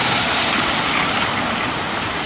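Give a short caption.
Steady rain on a wet street.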